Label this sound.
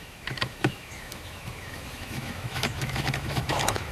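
screwdriver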